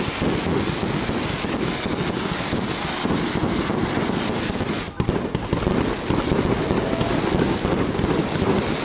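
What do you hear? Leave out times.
Ground-launched fireworks going off in a dense, continuous crackle of rapid pops.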